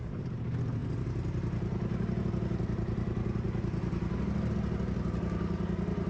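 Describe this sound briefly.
Polaris RZR Turbo side-by-side engine working over rough trail.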